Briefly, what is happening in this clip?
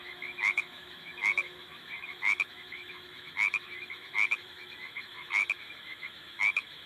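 Frogs croaking.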